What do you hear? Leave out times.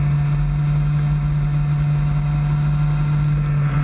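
Motorcycle engine heard from on board at track speed with wind noise.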